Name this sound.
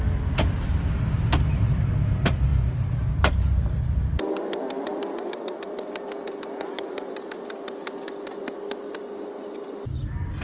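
hoe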